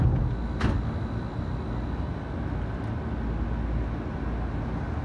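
Car cabin noise while driving on a highway, with a low rumble from the road and engine. About half a second in there is a sharp click, after which a softer steady noise with a faint high tone carries on.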